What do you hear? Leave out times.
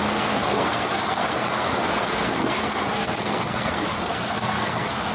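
Steady low drone of a passing container ship's engine carried across the water, over a continuous wash of small waves lapping.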